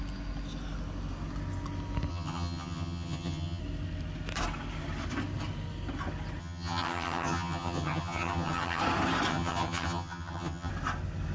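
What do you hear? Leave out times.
Mini excavator's diesel engine running steadily, with repeated loud crashes and scrapes of corrugated sheet-metal siding and lumber as the structure is torn apart.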